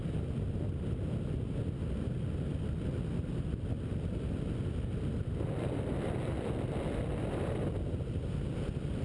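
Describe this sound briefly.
Ultralight trike's engine and propeller running steadily in cruise flight, heard from the open cockpit with wind buffeting the microphone.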